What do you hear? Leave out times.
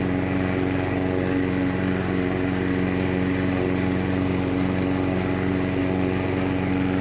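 Webb petrol walk-behind rotary lawnmower running at a steady, even engine speed while cutting grass.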